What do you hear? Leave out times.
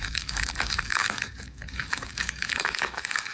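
Thin plastic bag crinkling and tearing as a metal Beyblade top is unwrapped by hand, in irregular crackles with a few sharp clicks.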